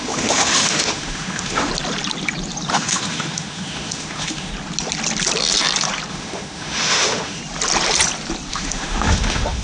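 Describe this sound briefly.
Kayak paddle strokes.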